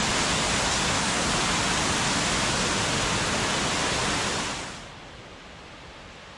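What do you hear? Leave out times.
Waterfall plunging into a rock pool: loud, steady rushing water.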